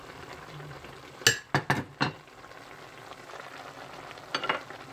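Diced okra and eggplant sizzling in the hot, nearly dry sauce of a stainless steel pot, with a quick cluster of sharp clinks about one and a half to two seconds in and two more near the end, as the plate knocks against the pot.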